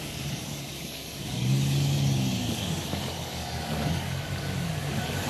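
Four-wheel-drive pickup's engine revving up and falling back in several surges, strongest about a second in, as its tyres spin and churn in deep snow: the truck is stuck and fighting for traction.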